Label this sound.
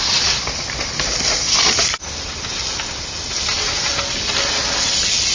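bicycle tyres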